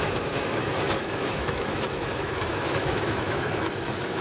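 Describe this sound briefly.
Model Terrier tank locomotive hauling a rake of coal trucks along the layout.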